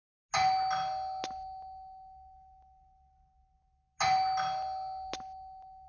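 Doorbell rung twice, about three and a half seconds apart, each ring a bright chime tone that fades away slowly.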